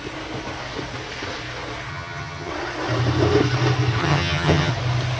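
Small electric motor of a Hornby OO-gauge Class 155 DMU model buzzing under power, louder for a couple of seconds past the middle. It turns sluggishly, and the owner suspects something stuck or short of lubrication is restricting it.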